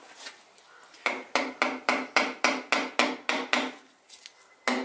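Butt of a wooden handle tapping the crown of a Cummins 6.7 piston, driving it through a ring compressor into its cylinder bore. About a dozen quick, even taps come at about four a second, then a short pause, then a few more near the end.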